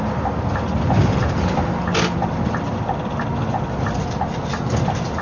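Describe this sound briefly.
Cabin noise of a Scania K 360 IB coach on the move.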